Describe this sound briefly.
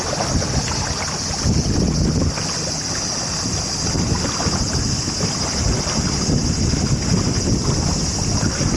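Wind buffeting the microphone, with lake water lapping at the shore.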